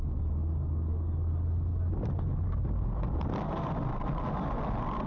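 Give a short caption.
Car driving in traffic, heard from inside on a dashcam: a steady low rumble of engine and road noise.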